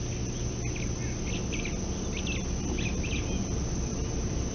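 Steady, high-pitched insect drone, like crickets, with a string of short chirping bird calls in the middle and a low rumble underneath.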